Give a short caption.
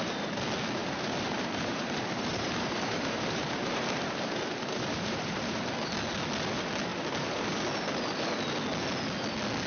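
Mascletà: an unbroken, dense barrage of firecracker and masclet (salute) explosions. Short falling whistles from whistling fireworks cut through it again and again.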